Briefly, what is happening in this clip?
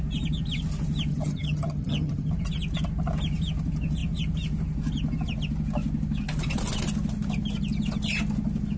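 A brood of three-week-old Rhode Island Red, Barred Plymouth Rock and Black Australorp chicks peeping constantly in a fast stream of short, high, falling chirps. A few louder calls stand out, and a steady low hum runs underneath.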